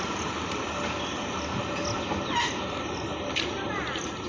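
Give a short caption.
EMU electric local train running away into the distance, its steady rumble slowly fading.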